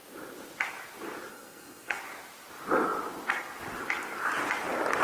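A series of sharp, isolated clicks or snaps, about six of them at irregular intervals of roughly a second, over soft rustling that grows louder near the end.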